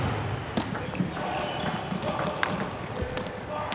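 Plastic table tennis ball being hit back and forth in a doubles rally: a handful of sharp, irregular clicks as it strikes rubber paddles and the table, with voices in the hall behind.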